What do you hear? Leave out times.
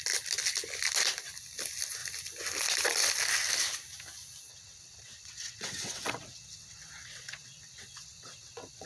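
Small cardboard product box being torn open by hand, with its seal and packaging ripping and crinkling.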